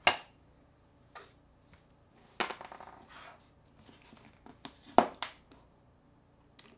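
A mobile phone's plastic casing and small parts being handled and pried apart on a tabletop: a handful of sharp clicks and taps, with a short rustle about two and a half seconds in and the loudest click a little past halfway.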